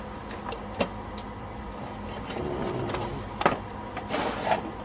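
Light metallic clicks of drum brake shoe hardware being handled by hand, with a short scrape a little after the second click, over a faint steady hum.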